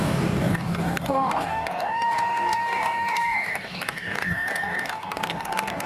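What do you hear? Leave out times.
Drift cars' engines revving hard, pitch sweeping up and down over and over, under a rough hiss of spinning tyres during smoky donuts.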